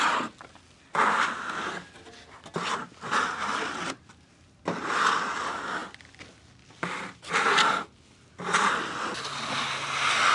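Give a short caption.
Repeated brushing strokes across the face of a freshly sawn monkey puzzle slab, clearing away sawdust.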